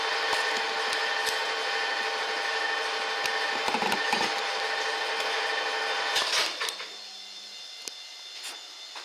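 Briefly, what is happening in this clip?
CastoDyn oxy-acetylene powder flame-spray gun running: a loud, steady hiss of the flame and powder jet while it metal-sprays the hard top coat onto a turning WSK125 crankshaft journal.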